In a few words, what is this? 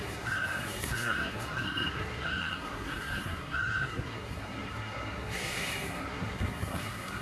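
reversing alarm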